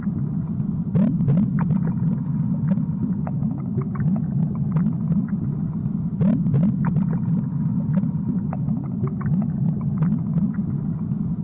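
Underwater ambience: a steady low rumble crowded with short rising bubbling chirps and scattered small clicks.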